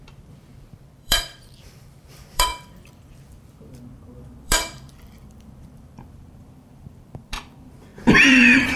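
A metal spoon clinking against ceramic serving dishes, four sharp ringing clinks spaced a second or two apart. Near the end comes a loud, high-pitched cry about a second long whose pitch slides up and down.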